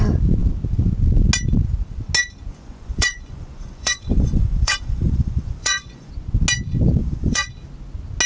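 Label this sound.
hammer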